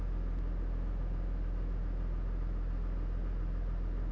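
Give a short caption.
Farm tractor's diesel engine running steadily, with no revving, just after an oil and filter change: it is run for a couple of minutes so the fresh oil fills the lubrication circuit and new filter before the level is checked again.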